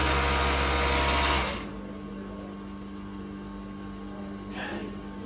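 Industrial overlock sewing machine running at full speed for about two seconds as a seam is serged, then stopping abruptly. A steady low hum carries on after it.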